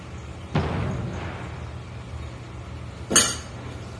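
Fork scraping and clinking in a bowl as powdered flavouring is mixed into cooked macaroni: a sudden scrape a little under a second in that fades away, and a short sharp noise just past three seconds, the loudest sound.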